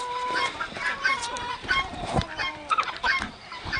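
Backyard poultry calling in short, steady-pitched notes, with rustling and a few knocks as a domestic goose is picked up and held against a jacket.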